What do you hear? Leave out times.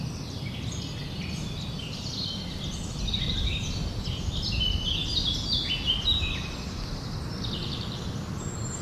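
Several small birds chirping and singing, many short high calls and trills overlapping, over a steady low background noise.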